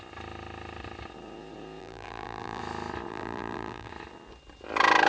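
300-watt subwoofer driver with its dust cap off, playing a low bass tone with a rough buzz: its voice coil is rubbing against the magnet, which the owner thinks is debris still lodged in the gap. The buzz changes in tone partway through as the speaker is tilted. Near the end comes a loud hiss of compressed air, about a second long.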